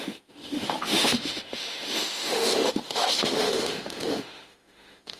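Rustling handling noise as the camera is moved and a hand passes over it, lasting about four seconds, followed by a few light clicks.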